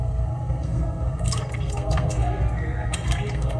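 Half-and-half poured from a carton into a plastic measuring cup and from the cup into soup in a slow cooker, with liquid dripping and splashing and a few light clicks. A steady low hum runs underneath.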